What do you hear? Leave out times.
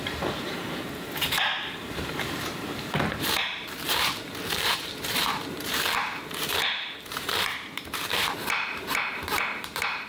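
Chef's knife cutting through raw potatoes and slicing garlic cloves on a wooden cutting board.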